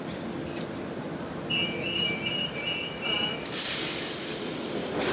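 Lisbon Metro ML90 subway car standing at a station with a steady equipment hum, its door-closing warning sounding as a rapid series of two-tone beeps. Two hisses of compressed air follow, a short one about four seconds in and a louder, longer one near the end, as the doors shut.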